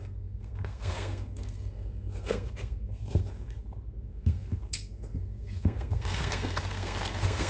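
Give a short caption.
Cardboard shipping box being cut open and unpacked by hand: scattered knocks and scrapes of the cardboard and packing tape tearing.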